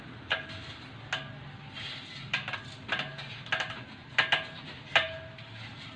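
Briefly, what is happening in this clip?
Blue PVC pipe and fittings being handled and pushed together.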